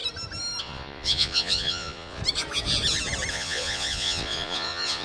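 Rapid runs of high-pitched squeaky chirps and warbles, several a second, made by a street performer costumed as a baby in a pram.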